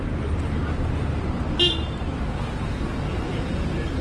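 Steady low rumble of street traffic, with one short, high-pitched beep about two seconds in.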